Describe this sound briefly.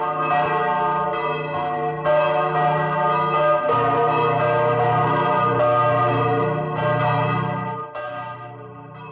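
Church bells ringing, several bells struck one after another and ringing on together.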